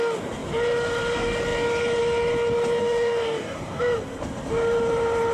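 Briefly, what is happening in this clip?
Narrow-gauge 2-8-2 steam locomotive whistle sounding the grade-crossing signal.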